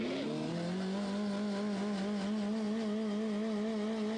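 Sport motorcycle engine revving up over about a second and held at steady high revs, with a slight wobble, while the rear tyre spins in a smoky burnout.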